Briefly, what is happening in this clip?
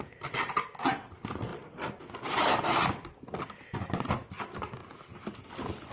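A cardboard kettle box being opened and unpacked by hand: cardboard flaps and plastic packaging rustling and scraping, with scattered knocks and clicks.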